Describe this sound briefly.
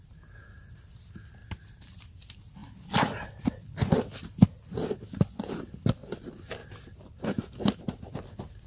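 Digging a hole in clay soil by hand: irregular scrapes, knocks and scoops of earth.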